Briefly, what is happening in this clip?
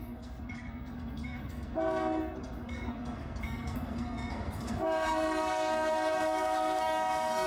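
Union Pacific freight train led by a GE C44ACM locomotive.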